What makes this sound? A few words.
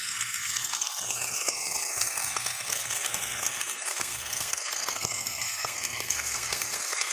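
arc welder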